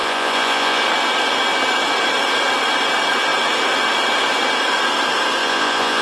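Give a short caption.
Steady hiss of compressed air from the bead-blasting gun of a Cyclone E100 LTC benchtop blast cabinet, starting abruptly, with the whine of the shop vacuum hooked to the cabinet under it. The gun is blowing mostly air and drawing little media up its pickup tube.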